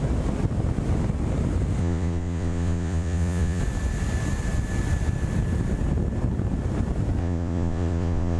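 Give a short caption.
Radio-controlled model jet passing in flight, its whine rising and falling in pitch.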